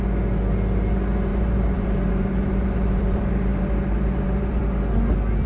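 Heavy diesel engines of a tipper dump truck and a backhoe loader running together in a steady low drone, rising slightly in pitch near the end.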